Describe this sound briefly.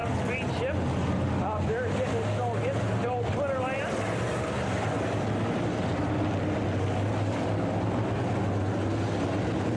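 A field of dirt-track modified race cars running laps, a steady loud engine drone with revs rising and falling as cars go by close to the fence.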